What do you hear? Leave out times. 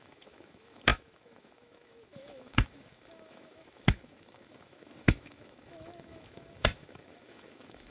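Steady chopping.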